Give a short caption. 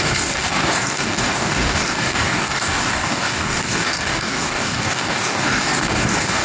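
Vehicle driving over a rough gravel track.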